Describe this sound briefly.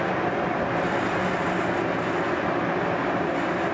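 Diesel engine of an MST 300LC 30-ton crawler excavator running steadily as the machine is driven down trailer ramps.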